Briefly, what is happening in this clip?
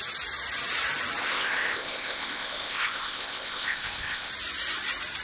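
High-pressure water spray from a self-service car wash wand hitting a car's bodywork: a steady hiss.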